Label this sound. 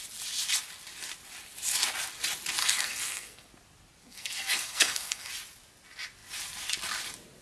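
angle grinder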